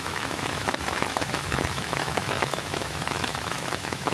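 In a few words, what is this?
rain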